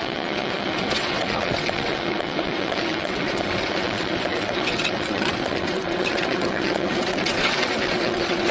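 Cabin noise of a Tu-204 airliner rolling along the runway after landing: a loud, steady rush of engine and rolling noise with rapid rattling of cabin fittings, and a steady low engine hum that rises slightly near the end.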